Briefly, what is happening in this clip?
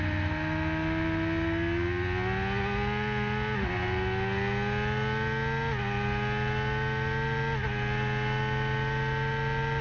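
BMW S1000RR inline-four engine heard onboard, revving through the gears. The pitch sinks as it slows early on, climbs and holds.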